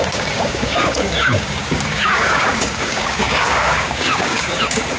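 Water splashing and dribbling as small fish fry are scooped from a net with a plastic bowl and tipped into a basin of water, with indistinct voices talking.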